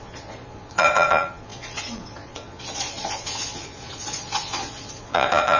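Spoon scraping yogurt out of a plastic pot and knocking against a glass mixing bowl: a quick run of ringing clinks about half a second in, softer scraping in the middle, and another run of four clinks near the end.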